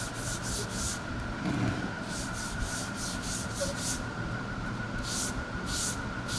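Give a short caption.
Foam sponge swept in quick strokes across a coloured EVA sheet, spreading adhesive paste.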